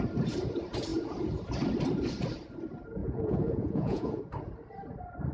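A Hakone Tozan Railway electric train running past on its way out of the station: a steady rumble with repeated sharp clicks from the wheels. The last car passes about three and a half seconds in and the noise thins, though the rumble goes on.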